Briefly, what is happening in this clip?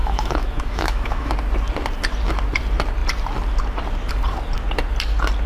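Close-up biting and crunching of food.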